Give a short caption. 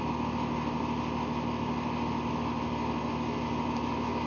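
A machine running steadily: an even drone with a few held tones that does not change.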